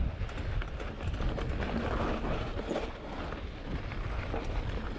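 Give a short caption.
Mountain bike rolling over loose volcanic gravel and rocks: tyres crunching and the bike rattling and clattering over the rough ground, with a steady low rumble underneath.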